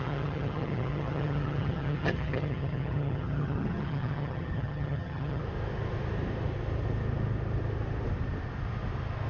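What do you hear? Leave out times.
Steady engine drone and road noise from a vehicle driving along a town street, with passing traffic swelling briefly a few times.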